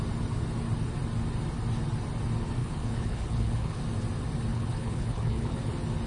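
Ship's engine-room machinery running: a loud, steady low drone with a constant hum, unbroken throughout.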